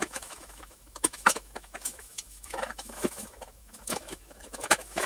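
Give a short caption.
Irregular clicks, taps and rattles of a Miele C3 vacuum cleaner's plastic housing being unscrewed and pulled apart, a screwdriver working its screws.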